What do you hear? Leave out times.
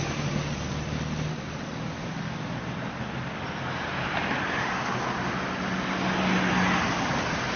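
Street traffic at a tram junction: road vehicles and Tatra trams running past, the sound swelling and fading several times as each goes by.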